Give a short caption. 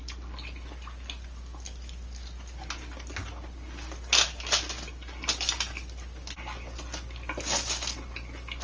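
Close-miked eating sounds.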